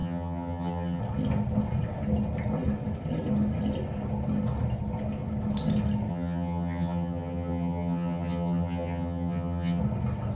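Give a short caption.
Fiberglass bathtub draining: a steady, low rush of water going down the drain, with scattered small drips and clicks, picked up partly through a contact mic on the outside of the tub.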